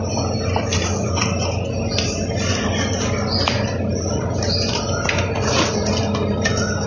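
A few faint metallic clicks as a new brake pad is worked by hand into a TVS Apache RTR 180's rear disc brake caliper, the sharpest tick about three and a half seconds in. Small birds chirp repeatedly in the background over a low steady hum.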